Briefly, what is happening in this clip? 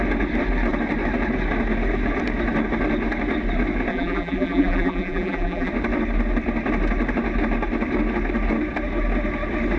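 Dirt late model (Steel Head class) race car's engine running steadily, heard from inside the cockpit.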